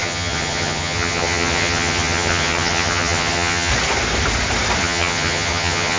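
Steady rain falling on lawns, road and porch, an even hiss of rain with scattered drops from the roof edge.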